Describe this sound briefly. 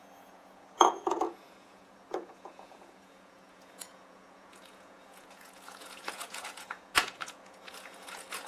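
Wire balloon whisk beating thick cream cheese and sugar in a glass bowl.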